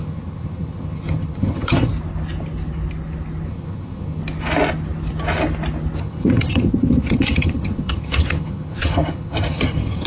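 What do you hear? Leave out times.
Scissors cutting a thin tuna can lid: irregular sharp snips and clicks of the blades through the metal, with scraps of the lid clinking and scraping on the table. A steady low hum runs underneath.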